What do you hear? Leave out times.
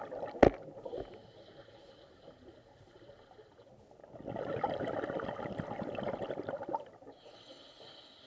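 A scuba diver breathing through a regulator underwater.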